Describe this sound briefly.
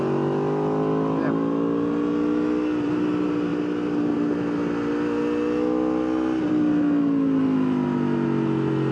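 Sport bike engine at track speed, heard from on board, its pitch climbing under throttle and falling several times as the rider rolls off and brakes for corners, over a steady rush of wind noise.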